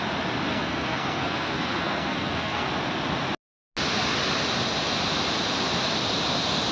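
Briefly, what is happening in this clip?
Waterfall in spate, its muddy, foaming torrent rushing with a loud, steady roar of water.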